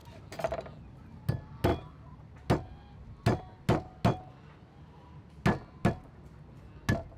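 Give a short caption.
Cleaver striking garlic cloves on a round wooden chopping block.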